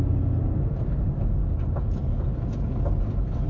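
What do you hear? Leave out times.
Chevrolet Camaro's engine heard from inside the cabin: idling at the line.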